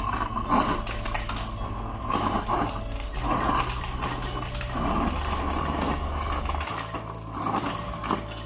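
Samsung RS64R5101B4 refrigerator's door ice dispenser crushing and dropping crushed ice into a drinking glass: a steady low motor hum under an irregular clatter of ice pieces hitting the glass.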